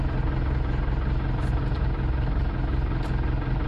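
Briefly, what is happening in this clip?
Vehicle engine idling steadily.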